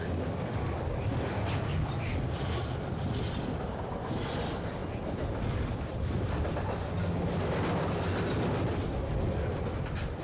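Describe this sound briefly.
Freight train's container flat wagons rolling past close by at speed: a steady loud rumble of wheels on rail with clickety-clack over the rail joints.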